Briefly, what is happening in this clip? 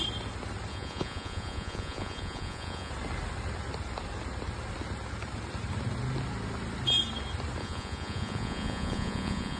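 Steady rain falling on the ground and nearby surfaces, with a car engine running at low speed as the car creeps and turns.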